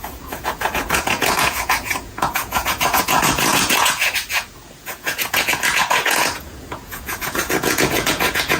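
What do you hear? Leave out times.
Slime being worked by hand, giving several bursts of rapid sticky clicks and crackles with short pauses between.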